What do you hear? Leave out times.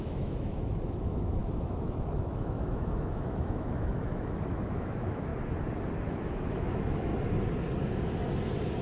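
Sea waves breaking and washing up the shore: a continuous rushing with a deep rumble.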